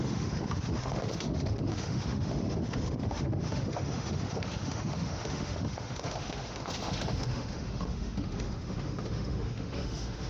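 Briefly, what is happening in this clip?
A car's engine running inside the cabin while the tyres crunch over loose stones on a rough dirt track, with knocks and rattles from the body.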